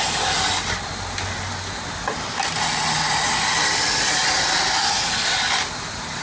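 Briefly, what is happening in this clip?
A hand rubbing along a freshly planed wooden wing leading edge, feeling its shape for flats: a faint, long rubbing with a few light clicks.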